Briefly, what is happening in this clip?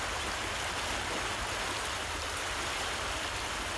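Fast, churning river current rushing steadily, with a deep low rumble underneath.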